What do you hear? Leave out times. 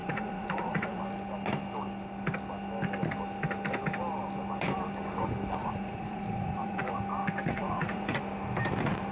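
Keys pressed on a computer keyboard: irregular clicks, some single and some in quick runs, with pauses between, over a steady electrical hum from the running computer.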